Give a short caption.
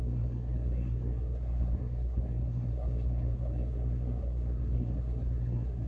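Three-blade ceiling fan running steadily: a constant low motor hum under the even rush of its spinning blades.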